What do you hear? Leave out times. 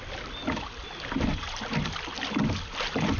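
Kayak moving down a river current, with water lapping and splashing against the hull in small irregular splashes.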